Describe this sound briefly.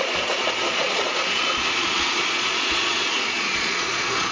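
Countertop blender with a glass jar running steadily, grinding fresh corn kernels into a thick masa with no liquid added, a heavy load for an ordinary blender, while a spatula is worked down through the lid to keep the mix moving. Kernels knock against the jar throughout.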